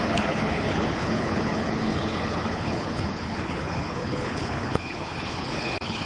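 Petrol pump dispenser running as it fills a car's fuel tank: a steady low hum under a rushing hiss, with a single click about four and a half seconds in.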